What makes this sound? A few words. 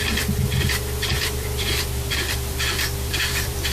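paintbrush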